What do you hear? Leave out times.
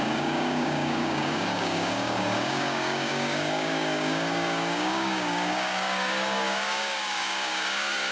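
Supercharged engine of a two-wheel-drive pulling truck, running loud and steady at idle.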